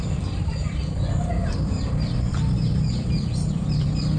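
A bird chirping in the background, a quick run of short, falling chirps several times a second, over a steady low hum.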